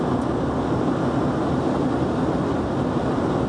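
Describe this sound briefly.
Steady cabin noise of an Embraer EMB-145 regional jet in flight: an even rush of airflow and its rear-mounted Rolls-Royce AE 3007 turbofans, with a steady low hum underneath.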